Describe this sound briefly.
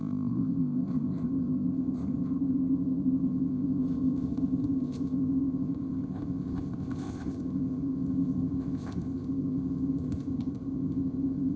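DevilForge melting furnace firing while melting aluminum: its burner gives a steady, loud rumble that does not change, with a few faint crackles.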